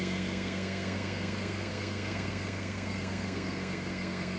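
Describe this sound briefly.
Truck engine running, heard from inside the cab.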